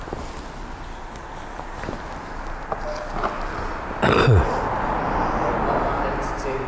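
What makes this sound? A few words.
human voice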